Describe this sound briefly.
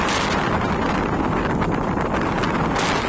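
Wind blowing hard across the microphone, a loud, steady rushing rumble.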